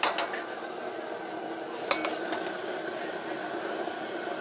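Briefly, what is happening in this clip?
Noodles being stir-fried in a steel wok over a high gas flame: a steady hiss of the burner and frying.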